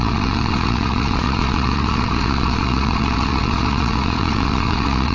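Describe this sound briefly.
Dodge Ram's Cummins diesel engine idling steadily through a large exhaust tip, heard from behind the truck.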